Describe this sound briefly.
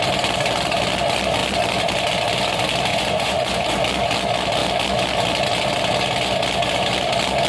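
C6 Chevrolet Corvette V8, fitted with an aftermarket cam and headers, idling through its quad-tip exhaust.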